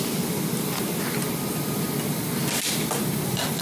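A few short, sharp plastic-and-metal clicks and taps, the loudest near three seconds in, as a USB plug is fumbled into a port on the back of an iMac, over a steady low room hum.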